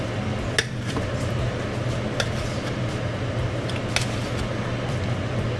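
A chef's knife slicing smoked pork tenderloin, its blade tapping sharply on a metal pan about five times, a second or so apart, over a steady low hum.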